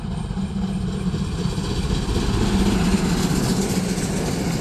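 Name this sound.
steam train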